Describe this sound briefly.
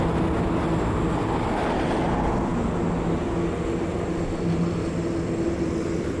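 Cars passing on a village street.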